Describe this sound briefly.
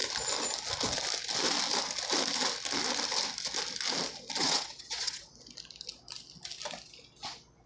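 Thin plastic salad bag crinkling and rustling as bagged salad greens are shaken out into a bowl.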